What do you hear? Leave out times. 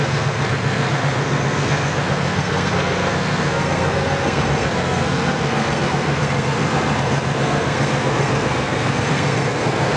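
Diesel locomotive A.9107, an MLW MX627 diesel-electric, running steadily under load as it slowly hauls a heavy loaded oil block train away from a stand.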